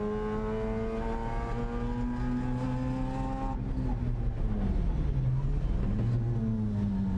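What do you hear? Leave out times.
The 13B rotary engine of a 1982 Mazda RX-7 race car, heard from inside the stripped cabin, running hard at full throttle.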